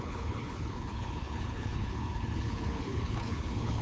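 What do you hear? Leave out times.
Steady low hum of fire apparatus engines idling along the road.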